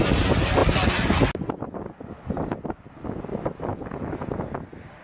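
Loud noise of a jet airliner passing low overhead, with people shouting, cut off abruptly about a second in. Then wind buffeting the microphone, with faint voices.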